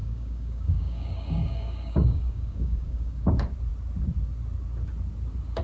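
A handful of soft thumps and knocks over a low, steady room hum, the loudest two near the middle and a sharper one near the end.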